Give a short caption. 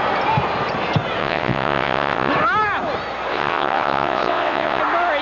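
Arena sound of a live basketball game: a steady murmur of crowd voices.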